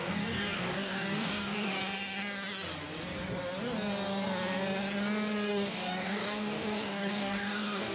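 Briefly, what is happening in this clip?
Several motocross bikes racing, engines at high revs, their pitch rising and dropping again and again as the riders accelerate and shift, with more than one engine heard at once.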